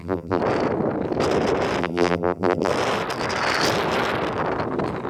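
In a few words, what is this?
wind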